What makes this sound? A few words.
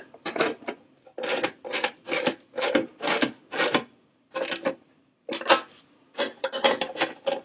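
ratchet wrench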